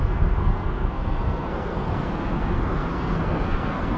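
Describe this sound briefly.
Road traffic heard from a moving bicycle.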